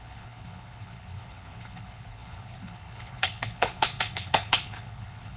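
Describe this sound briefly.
Insects trilling steadily on one high pitch.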